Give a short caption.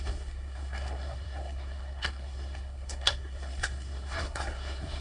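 A person chewing a mouthful of gwamegi (half-dried fish) wrapped in seaweed: faint, wet clicking mouth sounds scattered throughout, over a steady low hum.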